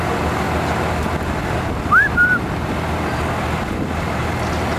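An engine running steadily under wind noise on the microphone. About two seconds in, one short high whine rises and then holds briefly.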